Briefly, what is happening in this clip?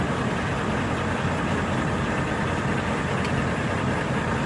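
Heavy diesel engine idling steadily up close.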